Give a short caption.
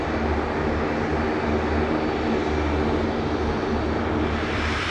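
Airliner's engines running and growing gradually louder as the aircraft comes closer, with a steady high whine over a rumble.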